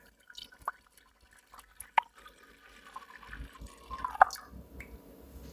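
Milk poured into a stainless steel bowl: quiet liquid splashing and dripping, with a few sharp drips, the loudest near the end of the pour.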